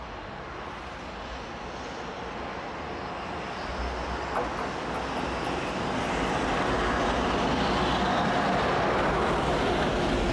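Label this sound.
freight train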